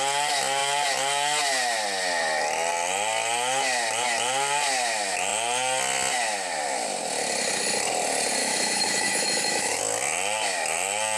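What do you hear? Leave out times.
Stihl 070 chainsaw's large two-stroke engine running under load as it rips lengthwise through a log.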